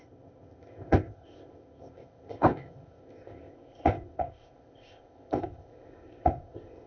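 A cat's toy ball knocking against kitchen cabinets and the oven: about six sharp knocks at uneven intervals, some with a low thud.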